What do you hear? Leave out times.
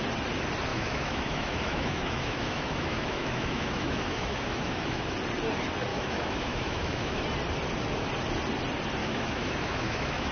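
The Rhine Falls heard up close: a steady, unbroken rush of whitewater crashing over rocks.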